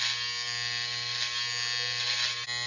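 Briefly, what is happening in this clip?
Electric hair trimmer running with a steady buzzing hum while its blade edges the hairline and sideburn. Short scratchy strokes come through here and there as the blade cuts against the hair.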